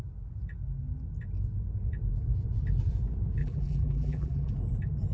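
Low road and tyre rumble inside the cabin of a Tesla Model 3 electric car as it pulls away and speeds up, growing louder about two seconds in. Faint regular ticking sounds over it.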